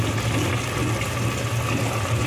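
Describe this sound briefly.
A pot of vegetables in a little water simmering on the hob: a steady bubbling hiss over a low hum.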